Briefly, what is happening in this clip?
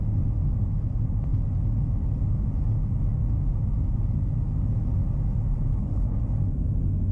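Car driving on a snowy road, heard from inside the cabin: a steady, loud low rumble of engine and tyre noise.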